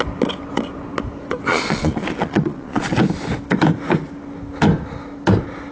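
VW Golf 5's plastic tow-hook cover being pushed back into its bumper opening: a run of plastic clicks, taps and short scrapes. The two loudest knocks come near the end as the cover snaps into place.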